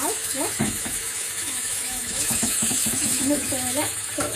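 Kitchen tap running into a stainless-steel sink while utensils are washed, a steady hiss of water, with one sharp knock a little under a second in.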